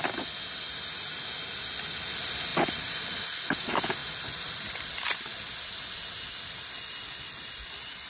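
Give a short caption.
Air hissing steadily out of a punctured tyre through the reamed hole during a plug repair, with small clicks and knocks from the repair tools.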